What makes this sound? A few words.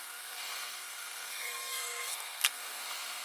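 table saw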